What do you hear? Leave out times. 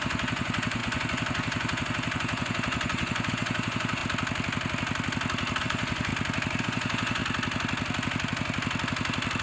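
Kubota two-wheel walking tractor's single-cylinder diesel engine running steadily with an even, rapid beat, under load as the stuck tractor's drive wheels spin in dry soil.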